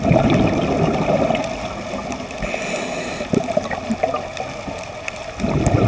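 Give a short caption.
Scuba diver's regulator underwater.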